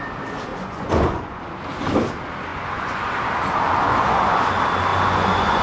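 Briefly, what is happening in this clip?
Electric tram leaving a stop.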